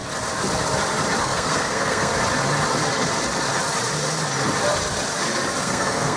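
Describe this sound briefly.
Steam locomotive hauling a passenger train past, with a loud, steady hiss of steam escaping low around the engine's front and the running noise of the coaches on the rails.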